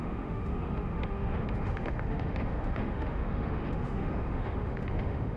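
Steady rumble of a moving road vehicle, with wind buffeting the microphone. A faint steady whine runs underneath, and a few light ticks come through.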